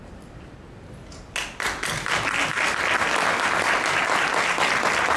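An audience breaks into applause about one and a half seconds in, dense many-handed clapping that carries on steadily after a quiet start.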